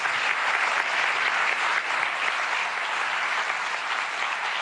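Large audience applauding steadily at the end of a talk.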